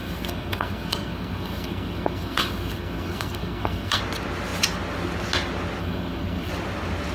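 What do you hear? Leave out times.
Tarot cards being handled and dealt out one at a time.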